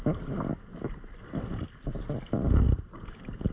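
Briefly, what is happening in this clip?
Double-bladed kayak paddle strokes on alternate sides, the blades dipping and pulling through calm water.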